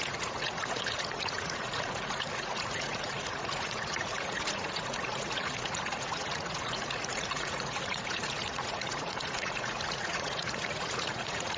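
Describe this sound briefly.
Steady, even rushing noise with small crackles scattered through it, water-like in kind.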